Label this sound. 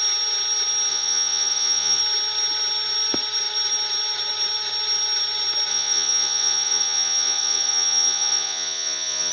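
electric motor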